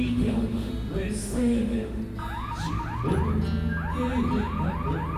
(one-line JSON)
{"title": "Legislative Yuan, Taiwan - Protest songs", "date": "2013-05-26 19:18:00", "description": "Protest songs, Antinuclear, Zoom H4n+ Soundman OKM II, Best with Headphone( SoundMap20130526- 7)", "latitude": "25.04", "longitude": "121.52", "altitude": "20", "timezone": "Asia/Taipei"}